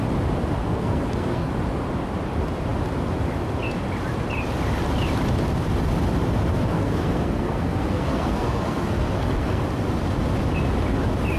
八瑤灣 Bayao bay, Manzhou Township - On the coast
On the coast, wind, Sound of the waves, birds sound
Zoom H2n MS+XY